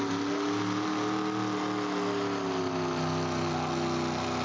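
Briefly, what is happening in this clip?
Pickup truck engine running at high, held revs under heavy load as it drags a truck-pull weight sled, its exhaust coming out of twin stacks through the hood.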